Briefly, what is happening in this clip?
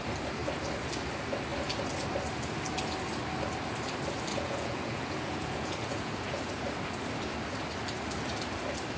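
Steady rain falling, with many sharp drop ticks close by over an even hiss.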